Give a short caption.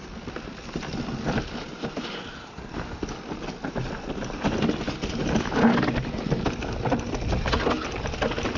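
Mountain bike being ridden over a rocky trail, its tyres and frame clattering over stones with many rapid knocks and rattles.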